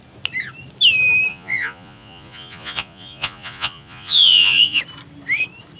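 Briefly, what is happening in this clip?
Caged long-tailed shrike singing actively: a varied run of high whistles and chattering notes.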